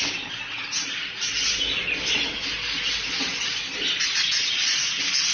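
Budgerigars chirping in their cage: short, high chirps, coming thicker and louder for the last two seconds or so.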